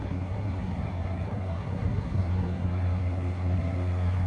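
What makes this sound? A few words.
truck engine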